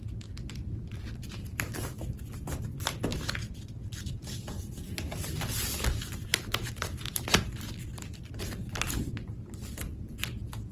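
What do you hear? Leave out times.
A sheet of white paper being folded and creased by hand: faint rustling and crinkling, with scattered sharper crackles as the folds are pressed down.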